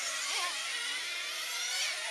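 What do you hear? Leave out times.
Several 1/10-scale nitro touring cars racing, their small two-stroke glow engines revving high in overlapping whines that rise and fall.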